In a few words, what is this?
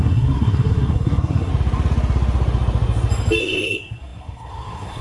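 motorcycle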